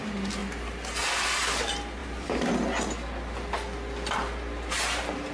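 Handling noises in a car engine bay as the wiring harness is pulled loose: a short falling squeak at the start, a rustling scrape, then a clatter about two and a half seconds in and a few sharp knocks.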